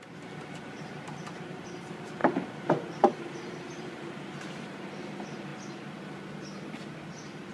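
Lumber boards knocking against each other as they are slid and handled on a trailer: three sharp knocks in quick succession, about two to three seconds in. Under them runs a steady hum, with faint high chirps repeating.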